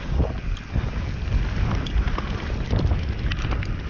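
Mountain bike rolling down a dirt trail: a steady rumble of tyres on dirt and wind on the camera microphone, with a few sharp knocks and rattles from the bike over bumps, the loudest about half a second in and near three seconds in.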